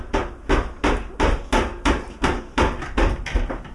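Rapid, evenly spaced knocking on a hard surface, about three knocks a second, going on throughout.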